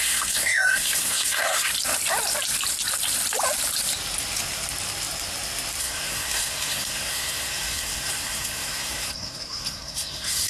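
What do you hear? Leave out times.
Water trickling from a small fountain spout.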